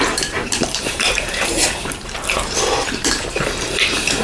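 Eating sounds: chewing and wet mouth noises, with a few light clicks of chopsticks against bowls.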